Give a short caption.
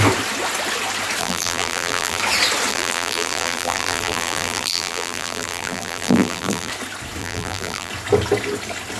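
Water pouring from an inflow pipe into a tarpaulin catfish tank.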